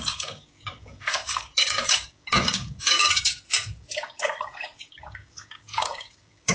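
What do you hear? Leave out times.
A wire whisk stirring soup in a stainless steel pot: irregular metal clinks and scrapes against the pot, with sloshing and dripping of the liquid.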